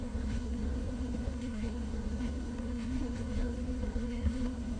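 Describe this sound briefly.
Steady low electrical hum, a single held tone with a fainter overtone above it, with a few faint clicks now and then.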